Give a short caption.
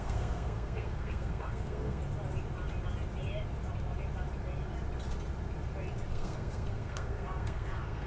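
City bus engine and road noise heard from inside the cabin near the front, a steady low rumble as the bus moves through traffic and drives along the road.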